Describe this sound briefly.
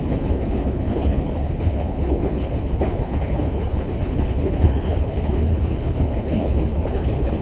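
Freight train of covered hoppers and gondolas rolling past close by: a steady rumble of steel wheels on the rails with clickety-clack over the rail joints and scattered sharp clicks.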